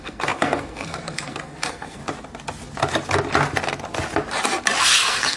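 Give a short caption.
Stiff clear plastic blister pack being pried and pulled off its cardboard backing card: scattered clicks, taps and crackles of the plastic.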